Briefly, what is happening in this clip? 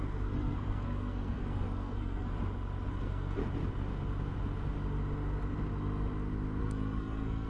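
Motorcycle engine running at road speed, with heavy wind noise on the microphone.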